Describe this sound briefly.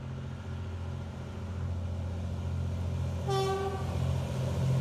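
Diesel locomotive hauling a passenger train, its engine running steadily as it approaches.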